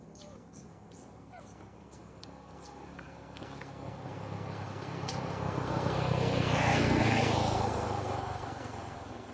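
A road vehicle passing close by: its engine and tyres grow louder to a peak about seven seconds in, then fade away.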